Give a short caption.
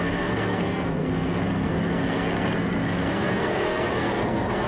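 Dirt-track SportMod race car's V8 engine heard from inside the car at racing speed, the pitch dropping as the driver lifts into each turn and climbing again as he accelerates down the straights, over and over.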